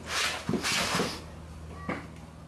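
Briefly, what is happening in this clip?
A socket and long breaker bar clinking and clanking against the front wheel hub as the axle nut is worked loose, with about seven separate sharp metallic strikes.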